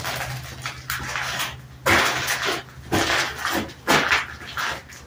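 Slow footsteps on a bare floor, about one a second, louder from about one and a half seconds in, over a faint steady low hum.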